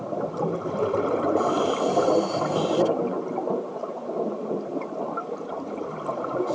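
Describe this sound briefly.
Scuba diver breathing through a regulator underwater.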